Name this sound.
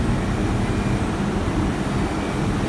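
electric train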